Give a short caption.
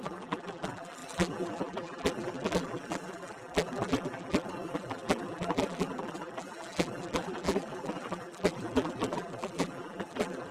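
Aerial fireworks going off in rapid, continuous succession: a dense run of sharp bangs with crackling between them, without a pause.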